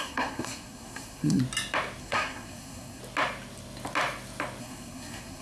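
Metal spoons clinking and scraping against plates and bowls as food is served, about eight sharp, irregular clinks. A brief vocal grunt about one and a half seconds in.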